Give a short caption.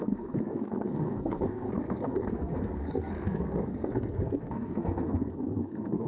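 Stream water rushing over a stony bed, heard underwater through an SJ4000 action camera's waterproof housing as a dense, low rumbling gurgle, lowered in pitch by half-speed slow motion.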